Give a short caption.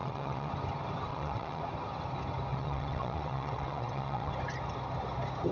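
Inside a Volvo hybrid city bus on the move: a steady low hum over an even rush of road noise.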